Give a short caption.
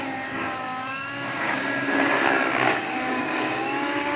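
Align T-Rex 600 radio-controlled helicopter in aerobatic flight: a steady whine from its engine and rotors that rises and falls in pitch through the manoeuvres, swelling louder a couple of times.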